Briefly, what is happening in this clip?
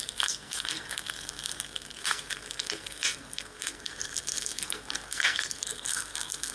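A crinkly gold wrapper being picked at and torn open by fingers: irregular crackling and tearing in bursts throughout.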